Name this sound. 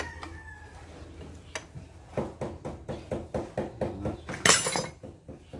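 hand tools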